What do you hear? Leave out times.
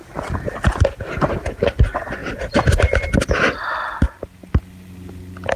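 Footsteps of a hiker walking a stick- and rock-strewn woodland trail.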